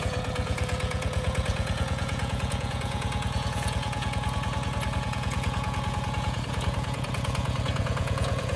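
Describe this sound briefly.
Single-cylinder diesel engine of a Kubota two-wheel walking tractor running steadily under load while pulling a plow through the soil, with a rapid, even knock of firing strokes.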